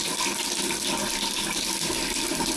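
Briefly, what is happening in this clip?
Shower water running steadily, spraying down and splashing onto a tiled floor.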